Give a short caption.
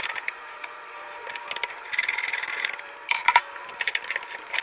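Hands handling the plastic base housing of a Zojirushi water boiler.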